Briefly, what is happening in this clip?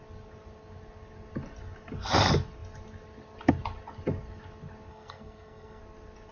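Computer keyboard keys and mouse buttons clicking and thumping at irregular intervals, a dozen or so strokes.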